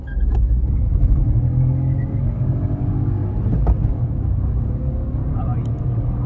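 Cabin noise inside a VW Vento 1.0 TSI on the move: the turbocharged three-cylinder engine's steady low drone under road and tyre noise, holding a fairly constant speed.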